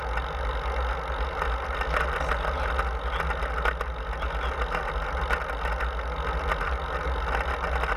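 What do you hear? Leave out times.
Steady wind rush and buffeting on the microphone of a camera mounted on a moving road bike's handlebars, with the hum of the tyres rolling on asphalt underneath. It goes on evenly, without a break.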